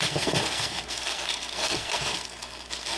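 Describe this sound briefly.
Plastic packaging crinkling and rustling as parts are pulled out of a cardboard box, with several sharp clicks and knocks along the way.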